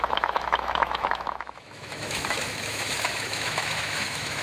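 Crowd applause in an old, hum-laden archival recording of Martin Luther King Jr.'s 'I Have a Dream' speech: dense, irregular clapping. About two seconds in, it changes to a steady, even hiss of noise.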